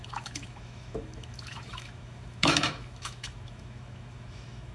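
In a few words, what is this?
dripping liquid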